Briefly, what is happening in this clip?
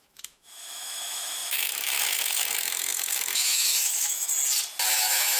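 Small hammer peening the steel pins of a pocket knife's liners on a vise anvil.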